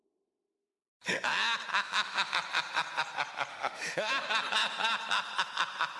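Loud laughter starts abruptly about a second in, after a moment of silence, and goes on in a fast rhythmic ha-ha pattern of about four pulses a second.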